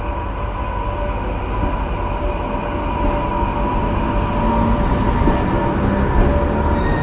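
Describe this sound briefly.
Freightliner Class 86 electric locomotives moving off through a station.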